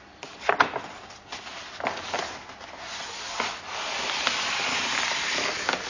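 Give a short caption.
A large vinyl decal is being laid onto a boat hull. The stiff backing paper crackles and snaps in a few sharp bursts.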